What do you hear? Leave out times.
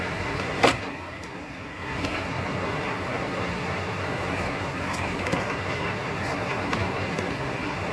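Steady low hum of a Volvo VNL truck running, heard inside the cab.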